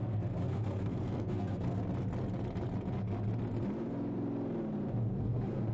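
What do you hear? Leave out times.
Loud car engine running steadily.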